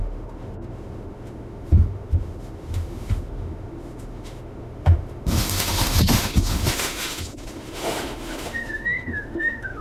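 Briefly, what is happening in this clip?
Packaging handled at a table: a couple of knocks.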